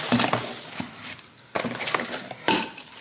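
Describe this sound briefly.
Cardboard box flaps and plastic wrapping rustling and crinkling as bottles are lifted out of a shipping box, with a few light knocks as they are set down on the counter.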